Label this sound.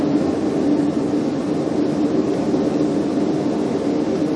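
wind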